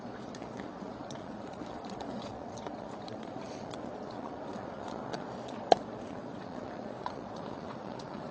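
Dog chewing and crunching bones, with scattered short cracks and one loud sharp crack about five and a half seconds in.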